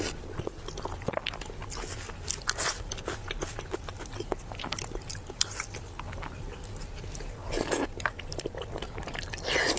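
Close-miked eating: a person biting into and chewing soft, saucy braised rolls, with many small wet clicks and smacks. The mouth sounds grow louder and denser about two-thirds of the way through and again near the end, over a steady low hum.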